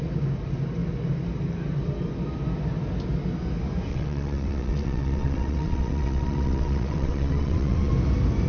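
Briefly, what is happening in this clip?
Airbus A320 jet engines heard from inside the cabin, spooling up for takeoff. A steady rumble grows gradually louder.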